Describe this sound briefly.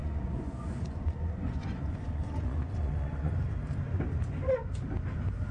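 Moving train heard from inside a passenger car: a steady low rumble of the ride.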